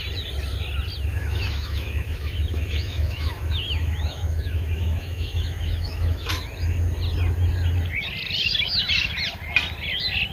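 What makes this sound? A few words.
birds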